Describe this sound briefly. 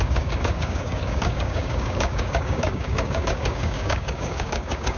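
Vintage Hart-Parr tractor engine running, its exhaust a steady train of popping beats over a low rumble.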